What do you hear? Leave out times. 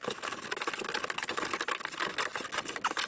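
A 10 mm socket tool backing out the bolts or screws that hold a panel over the turn-signal housing.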